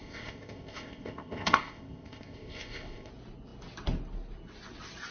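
Handling noises at an open refrigerator as a squeeze bottle of mustard is taken out: light rustles and clatter, one sharp knock about one and a half seconds in and a duller thud a couple of seconds later.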